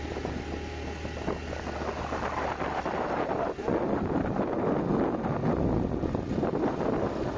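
Motorcycle engine pulling hard in first gear up a steep dirt climb, straining, as the bike barely manages the slope. From about two and a half seconds in, a louder rushing noise of wind on the microphone joins it.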